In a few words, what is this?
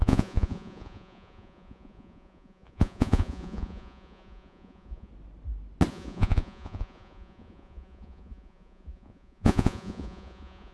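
fireworks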